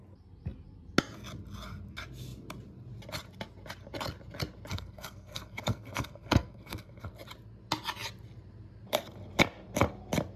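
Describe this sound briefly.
Kitchen knife chopping cucumber on a wooden cutting board.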